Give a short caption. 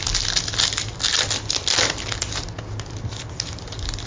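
Bowman baseball card pack wrappers being torn open and crinkled by hand, in irregular bursts of tearing and rustling with short pauses between.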